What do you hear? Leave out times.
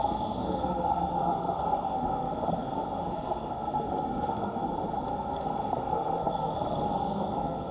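Underwater: a steady rush of water in a strong current.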